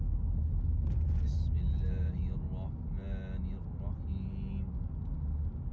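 Steady low rumble of a car driving along a road, heard from inside the car, with a voice briefly over it in the middle.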